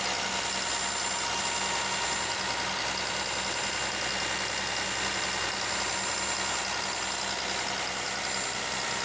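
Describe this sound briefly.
Volvo D6H diesel engine of a wheel loader idling steadily.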